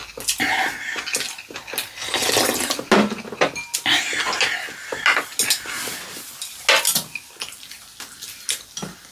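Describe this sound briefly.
Close-up table eating sounds: soup slurped from bowls in short noisy sips, with chopsticks and spoons clinking against ceramic bowls and plates, a few of the clinks sharp and loud.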